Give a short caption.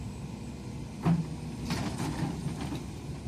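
Hidromek 300 tracked excavator running steadily as it digs and dumps soil.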